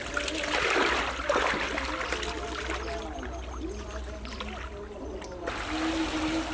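Shallow muddy water splashing and sloshing as a woven bamboo fish-trap screen is moved through it by a person wading. The splashing is loudest between a half and two seconds in, then turns to a steadier wash of water.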